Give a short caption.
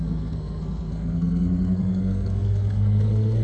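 Hot rod pickup's exposed V8 engine running as the truck rolls up and pulls past at low speed. The engine note climbs and falls with the throttle.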